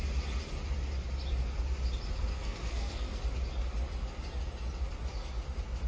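A car driving, with a steady low engine and road rumble.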